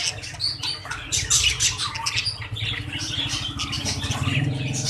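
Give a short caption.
Budgerigars chattering and squawking: a dense, unbroken run of short, high calls.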